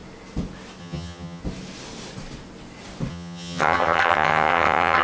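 A few light knocks on a wooden tabletop. About three and a half seconds in, a glass bowl is set down with a sharp clunk and scrapes along the wood for just over a second, ending with a brief ring.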